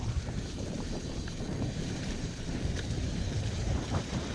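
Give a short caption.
Wind buffeting the action-camera microphone as a cross-country mountain bike rolls along forest singletrack, a steady low rumble mixed with tyre noise on dirt and leaves. Sharp clicks and rattles from the bike over bumps come through it.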